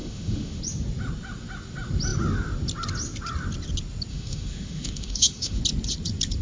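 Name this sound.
crow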